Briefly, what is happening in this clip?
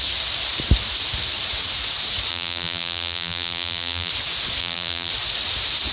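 Light rain falling on a wet brick path and garden bed: a steady, even hiss with a few soft drips.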